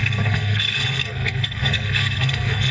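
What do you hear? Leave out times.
Off-road race truck driving along a rough dirt course, heard from inside the cab: a steady engine drone mixed with tyre and chassis noise.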